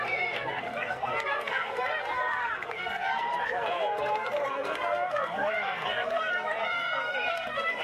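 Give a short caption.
Crowd of spectators shouting and cheering on runners in a cross country race, many voices overlapping without pause.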